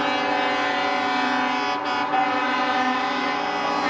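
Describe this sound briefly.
Truck air horns sounding together in one long, steady, many-toned blare.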